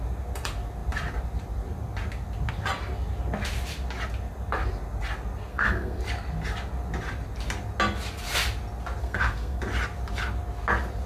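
Spatula stirring paneer cubes into thick spinach gravy in a nonstick pan: irregular soft scrapes and taps against the pan, with one sharper knock about five and a half seconds in.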